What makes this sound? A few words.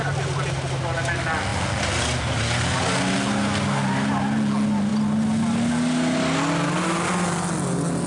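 race car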